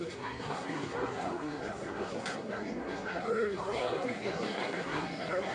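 Indistinct chatter of many people talking at once in a large room, with a light click about two and a half seconds in.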